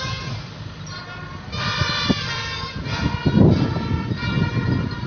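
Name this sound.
horn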